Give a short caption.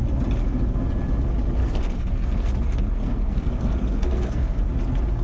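Heavy diesel engine running steadily with a low rumble.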